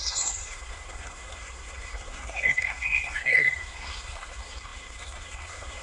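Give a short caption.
Songbirds singing in recurring phrases of short chirps and fast trills over a faint, steady rush of running water.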